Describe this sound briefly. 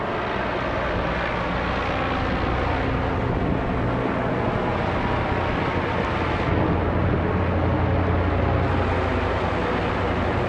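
Zeppelin NT airship flying overhead, its piston engines and propellers running steadily.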